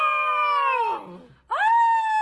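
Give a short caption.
A husky-type puppy howling, high-pitched.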